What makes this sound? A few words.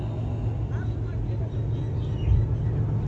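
voices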